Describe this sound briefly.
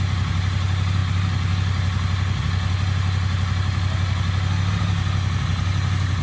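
Triumph Bonneville T100's 900 cc parallel-twin engine, with its 270-degree firing order, idling steadily with no revving.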